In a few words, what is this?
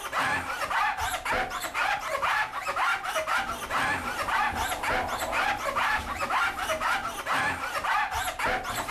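scrubbing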